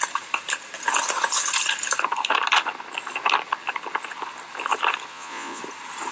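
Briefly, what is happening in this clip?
Skateboard rolling over rough street pavement: wheels and trucks rattling.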